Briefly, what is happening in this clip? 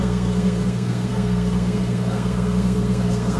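Samsung dishwasher's drain pump running steadily after a cancelled cycle, pumping the tub water out through the drain hose into a bucket.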